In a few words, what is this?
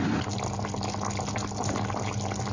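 frying pan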